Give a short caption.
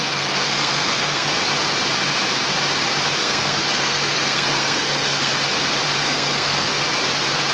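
Heidelberg Speedmaster SM 74 sheet-fed offset printing press running at production speed: a steady, dense mechanical noise with a low hum and a faint high whine.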